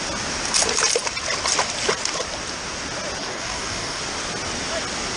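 Steady rushing of river water, with a quick cluster of wet slaps and knocks about half a second in as a hooked fish flaps against the wet stone bank and the water's edge.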